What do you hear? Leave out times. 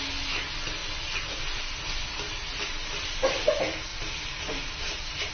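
Chopped tomatoes and green chillies sizzling in hot oil in a black iron kadai, stirred with a steel spoon that scrapes the pan.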